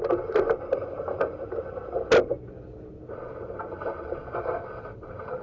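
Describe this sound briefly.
Zebra dove (perkutut) cooing close to the microphone in repeated bursts of short coos, with several sharp knocks between them.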